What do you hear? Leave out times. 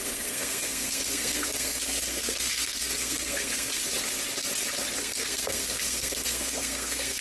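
Battered catfish frying in hot grease: a steady sizzle with small crackles and a few sharper pops.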